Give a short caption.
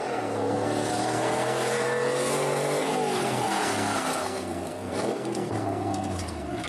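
Rally cars driven flat out, one after another, each engine revving up and dropping back through gear changes.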